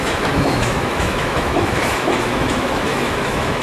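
Steady rumbling hiss of room background noise, with a few faint taps.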